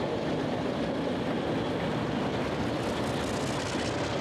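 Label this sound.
steam train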